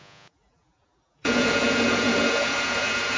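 Dead silence for about a second and a half, then a metal lathe running with a steady, quiet machine hum.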